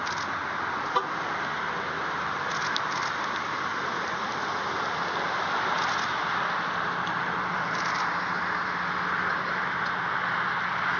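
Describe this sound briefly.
Steady road traffic noise, an even rushing hiss of passing vehicles.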